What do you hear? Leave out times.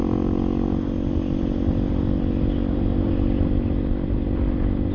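Motorcycle engine running under way.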